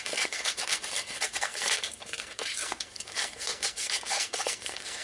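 Scissors snipping through a sheet of adhesive craft vinyl: a rapid, uneven run of small sharp snips as the sheet is turned in the hand.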